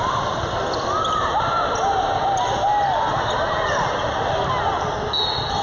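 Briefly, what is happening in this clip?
Basketball sneakers squeaking on a hardwood court in a large gym: many short, rising-and-falling squeaks as players run and cut, with a basketball bouncing and low thuds of feet.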